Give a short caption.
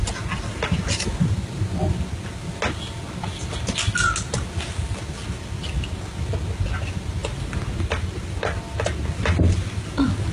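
Handling noise from a phone microphone pressed against a cat's fur and fingers: scattered soft clicks and rustles over a low rumble.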